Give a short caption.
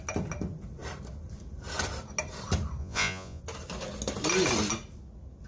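A metal fork clinking and scraping against a glass baking dish as it cuts into lasagna, in a run of short, irregular clicks and knocks.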